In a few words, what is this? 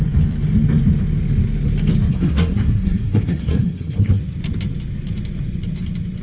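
engine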